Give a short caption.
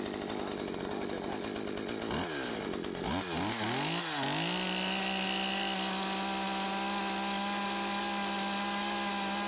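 Komatsu Zenoah G3500T 35cc two-stroke top-handle chainsaw idling.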